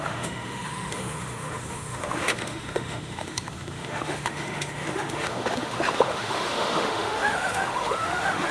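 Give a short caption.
RC rock crawler's electric motor and gears whining, the pitch rising and falling with the throttle as it crawls over gravel, with short clicks of stones under the tyres.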